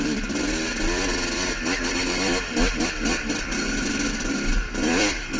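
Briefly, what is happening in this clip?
Yamaha YZ250 two-stroke single-cylinder dirt bike engine revving up and down with the throttle at low trail speed.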